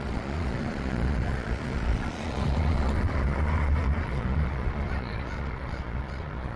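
Street ambience: a low, gusting rumble of wind on the microphone mixed with traffic noise.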